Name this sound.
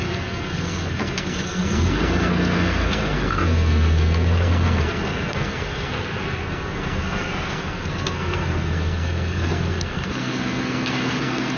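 vehicle engine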